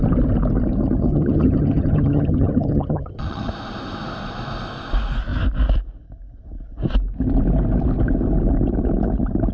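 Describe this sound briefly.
Scuba diver breathing through a regulator underwater. Long bubbling exhales alternate with shorter hissing inhales.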